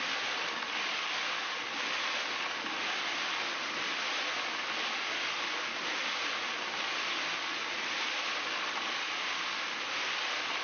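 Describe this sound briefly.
Scheppach cement mixer turning a perforated stainless-steel washing-machine drum fitted as a sieve, sieving ballast. The stones rattle and grind steadily inside the metal drum.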